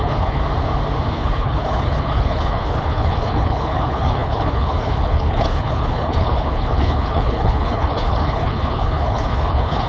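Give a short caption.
Cabin noise inside a KMB Alexander Dennis Enviro500 MMC double-decker bus cruising at a steady speed through a road tunnel: the Cummins L9 diesel engine and the tyres give a loud, constant low rumble that holds level, with no gear changes or braking.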